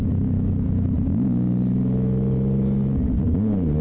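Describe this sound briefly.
Yamaha Tracer motorcycle engine running through low-speed traffic.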